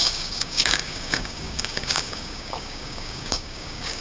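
Small plastic toy parts being handled and fitted together: light rustles and scattered faint clicks, with one sharp click about three and a half seconds in.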